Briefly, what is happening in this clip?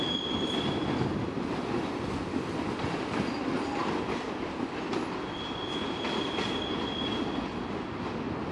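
A train rolling through the station's pointwork: a steady rumble of wheels on rails with faint clicks over the joints.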